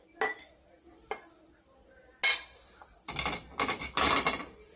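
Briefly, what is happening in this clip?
A spatula scraping and knocking tomato sauce out of a bowl into a pan.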